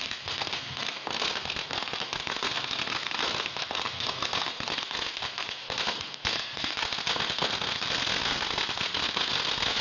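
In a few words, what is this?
firecrackers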